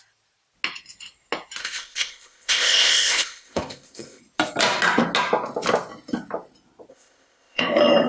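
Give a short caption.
Pieces of smalti glass clicking and clinking against each other and against the wooden table and iron hardie as they are handled.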